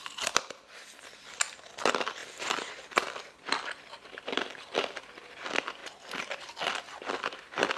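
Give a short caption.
Thin lotus root slices being bitten and chewed close to the microphone.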